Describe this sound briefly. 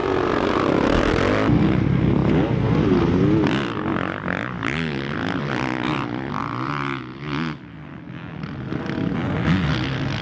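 Several motocross dirt bikes racing, their engines revving up and down with the throttle.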